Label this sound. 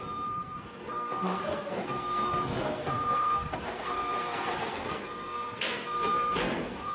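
garbage truck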